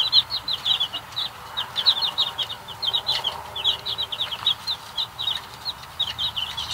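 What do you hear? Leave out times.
A brood of baby chicks peeping continuously.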